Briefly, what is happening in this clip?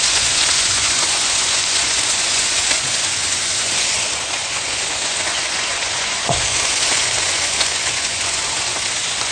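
Chicken drumsticks frying on a cast-iron cauldron-lid griddle: a steady high sizzling hiss, with occasional light clicks of metal tongs on the lid as the pieces are turned.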